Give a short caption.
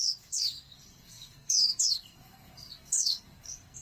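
White-eye (pleci) giving its double call.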